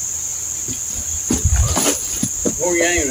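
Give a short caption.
Scattered faint clicks and knocks of a Killer Instinct Boss 405 crossbow being handled and set up.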